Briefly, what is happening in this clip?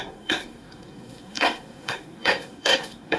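Metal spoon clinking and scraping against a glass bowl while stirring a thick egg-yolk, cheese and mayonnaise filling.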